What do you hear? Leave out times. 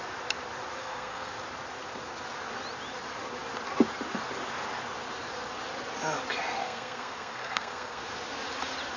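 Honeybees humming steadily around an open hive as a frame of comb is lifted and set back.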